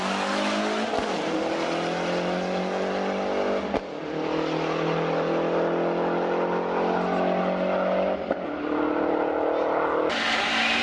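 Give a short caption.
Lancia Delta Integrale's turbocharged four-cylinder engine accelerating hard on a hill-climb course. The revs rise again and again and drop back at each gear change, and the sound changes abruptly at several edit cuts.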